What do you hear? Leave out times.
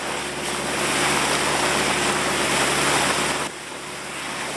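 Steady engine hum of a riverboat under way, under a loud rush of water and wind.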